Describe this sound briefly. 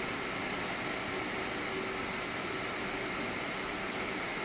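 Steady drone of air-conditioning plant machinery running in a machine room, a constant roar with a thin steady high whine.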